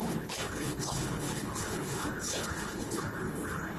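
A spoon stirring a dry flour-and-spice mix in a steel bowl, with a few faint short scrapes.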